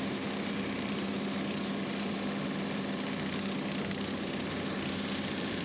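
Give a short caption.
John Deere 2038R compact tractor's three-cylinder diesel running steadily while driving a rotary cutter through dry corn stalks: a steady hum under a rushing, chopping noise.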